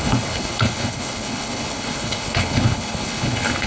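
A few sharp plastic clicks, the two loudest about a second and a half apart, with fainter ticks and light handling: buttons being pressed on a toy's secret-code lock.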